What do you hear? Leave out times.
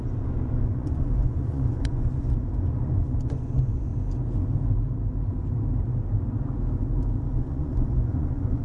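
Steady low rumble of road and engine noise inside a moving car's cabin at freeway speed.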